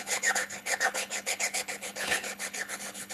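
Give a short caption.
Felt-tip marker scrubbing back and forth on paper, colouring in a letter in fast scratchy strokes.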